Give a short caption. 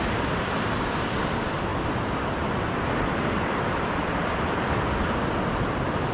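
Steady road noise of a car driving, a constant rush of tyres and wind with no change in pace.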